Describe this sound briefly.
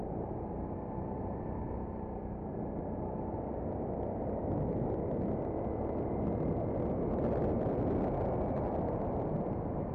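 Go-kart engine heard from on board while lapping, its pitch climbing under throttle and falling back as it lifts for corners, over and over.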